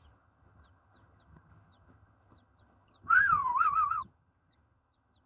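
A herder's loud whistle to the flock of sheep and goats, about a second long, starting about three seconds in: one note sliding down, then three quick warbles.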